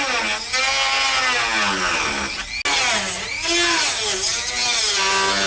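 Dremel rotary tool with a cutting wheel cutting into the metal section of the hood latch assembly. It gives a high whine that repeatedly falls and rises in pitch, breaking off abruptly twice.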